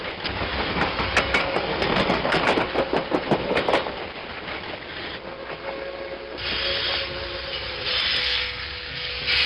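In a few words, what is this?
steam locomotive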